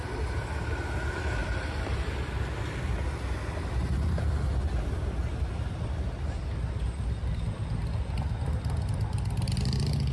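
Road traffic on a busy city street: a steady low rumble of cars and trucks, with louder vehicles passing about four seconds in and again near the end.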